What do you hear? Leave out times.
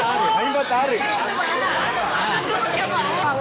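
A crowd of many people talking at once at close range, their overlapping men's, women's and children's voices forming a steady chatter in which no single speaker stands out.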